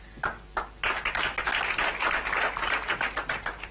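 Audience applauding in a hall: a few scattered claps, then full applause from about a second in that dies away just before the end.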